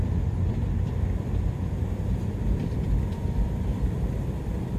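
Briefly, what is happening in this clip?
A bus running along the road, heard from on board: a steady low engine drone with road noise.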